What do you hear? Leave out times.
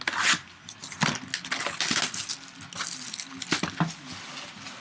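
Clear plastic shrink-wrap being torn and peeled off a cardboard trading card box, crinkling and crackling in irregular spurts.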